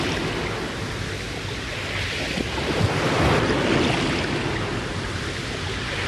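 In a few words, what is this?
storm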